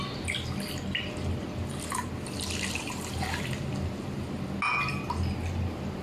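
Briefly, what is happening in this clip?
Kitchen utensils clinking against a bowl or glass.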